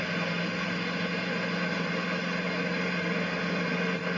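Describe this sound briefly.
Steady engine drone and road noise of a moving vehicle, heard from inside it, with a constant low hum.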